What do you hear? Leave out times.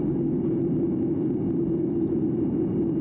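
Steady cabin noise inside a Boeing 737-800 airliner in flight: an even, unbroken rumbling hum, with a faint steady high whine above it.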